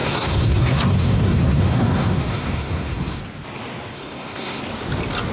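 Sea waves washing against a rocky shore, with wind noise. A brief louder sound comes about half a second in, and a few faint clicks about five seconds in.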